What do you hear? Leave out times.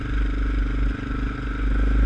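ATV engine running steadily while riding along a snowy trail. The ATV is fitted with an aftermarket 2R Racing exhaust tip that adds some bass.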